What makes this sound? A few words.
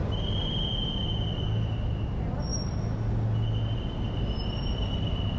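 whistle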